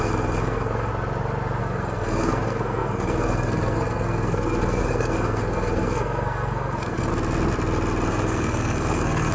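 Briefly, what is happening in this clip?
BAWAD long-tail outboard motor running steadily under load, driving a small boat through thick marsh grass.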